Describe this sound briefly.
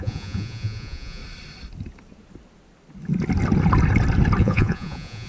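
A diver's breathing heard underwater.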